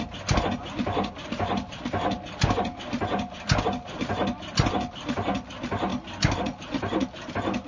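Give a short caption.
Old Ruston stationary diesel engine running at a steady speed, with a slow, even beat of heavy knocks.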